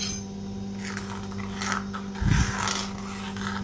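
Metal spoon scraping and clinking against a metal pan in several short strokes while stirring a simmering liquid, over a steady low hum. A dull thump sounds about two and a half seconds in.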